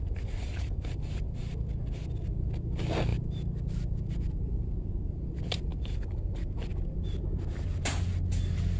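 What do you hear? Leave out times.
Scattered crackles and scrapes of rubber-gloved hands handling an aglaonema's roots, settling the plant into a plastic pot and pressing in coconut-husk potting mix, over a low steady hum.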